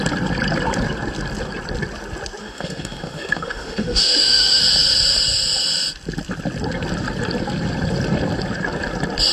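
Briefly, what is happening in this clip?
A scuba diver breathing through a regulator underwater.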